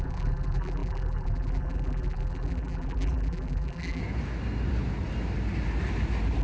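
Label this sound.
freight train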